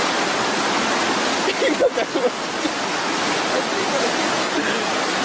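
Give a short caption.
Fast-flowing mountain river rushing over rocks: a steady, loud wash of white water.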